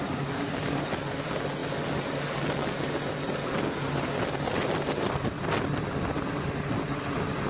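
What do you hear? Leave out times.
F-35 fighter jets' turbofan engines running on deck as the jets taxi: a steady jet roar with a high whine.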